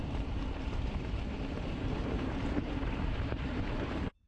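Wind rushing over the microphone as a gravel bike rides along a road at speed. It cuts off suddenly a little after four seconds in.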